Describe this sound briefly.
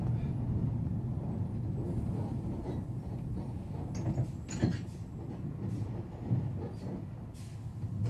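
The MAN D0834 four-cylinder inline diesel of a Volkswagen 17-230 OD Euro V bus running under way. Its note dips a little.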